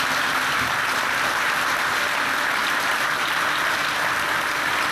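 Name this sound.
applause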